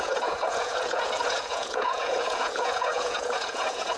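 Steady crackling rustle with many small ticks from a BMX ride along a tarmac road, heard through a handheld phone's microphone.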